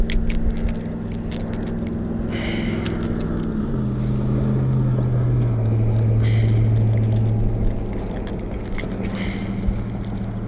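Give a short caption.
Small clicks, rattles and scrapes of a jerkbait's treble hooks and a squirming striped bass being handled as the hooks are worked out of its mouth.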